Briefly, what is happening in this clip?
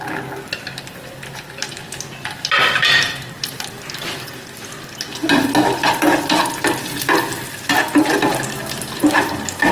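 Cashews and raisins frying in ghee in a small nonstick saucepan, sizzling faintly.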